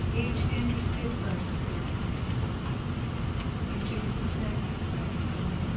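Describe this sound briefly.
A faint voice speaking a prayer off-microphone over a steady low rumble of room noise.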